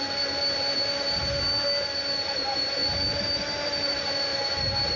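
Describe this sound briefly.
Immersion blender running steadily with a high whine that wavers slightly in pitch, puréeing cooked onions into a smooth cream in a tall plastic jug.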